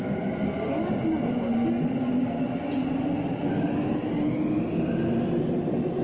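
Electric subway train pulling out of a station, heard from inside the car: the traction motors' whine climbs steadily in pitch as it gathers speed, over the running rumble of wheels on rail.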